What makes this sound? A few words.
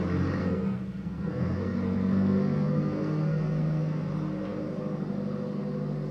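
engine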